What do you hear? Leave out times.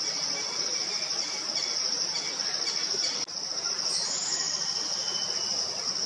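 Steady high-pitched insect drone.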